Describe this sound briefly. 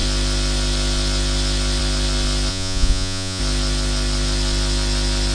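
Steady electrical mains hum with a stack of evenly spaced overtones, unchanging throughout.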